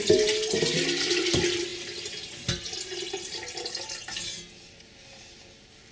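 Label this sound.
liquid pouring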